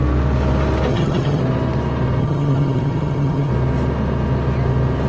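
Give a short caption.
Geoprobe 8040DT drill rig's engine running steadily.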